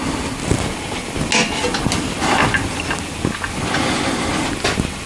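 A single sharp click a little under one and a half seconds in as the Elegoo Mars resin printer's power switch is flipped on, with a few fainter clicks and light handling rustle around it over quiet room noise.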